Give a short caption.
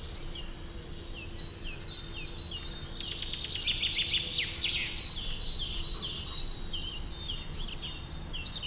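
Woodland birdsong: many small birds chirping and twittering.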